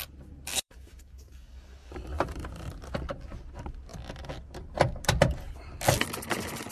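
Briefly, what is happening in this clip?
A socket on a long extension working a steel bolt as cable lugs are fitted onto it: irregular metal scraping and clicking.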